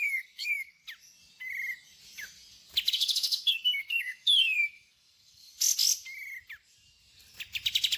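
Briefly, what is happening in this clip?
Olive-winged bulbul (kapas tembak) calling over and over.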